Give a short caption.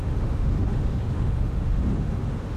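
Motorcycle engine running at low speed, heard from the rider's position as a steady low rumble mixed with road and wind noise.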